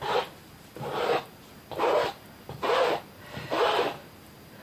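Toothed comb dragged through wet titanium white acrylic paint on a canvas, spreading it evenly: five short scraping strokes, about one a second.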